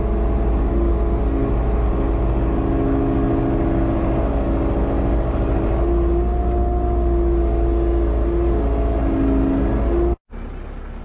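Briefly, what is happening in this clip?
Kubota KX080-3 excavator's diesel engine and hydraulics running loud, heard from inside the cab, with a steady whine that wavers as the boom and bucket move.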